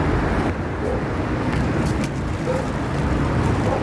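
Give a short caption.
Steady low rumble of outdoor street noise.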